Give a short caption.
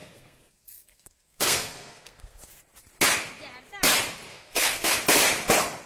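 Firecrackers going off one after another, about twenty sharp bangs at irregular intervals, some in quick clusters of three or four, each dying away in a short echo.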